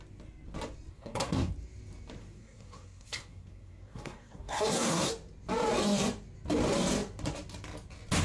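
Hands rubbing and squeezing an inflated latex balloon: a few sharp squeaks and crackles about one and a half seconds in, then three long rasping rubs on the latex, each about a second. A single sharp slap on the balloon comes near the end and is the loudest sound.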